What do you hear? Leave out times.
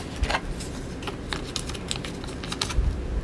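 Football trading cards handled and flipped through by hand: scattered light clicks and soft rustles of card stock.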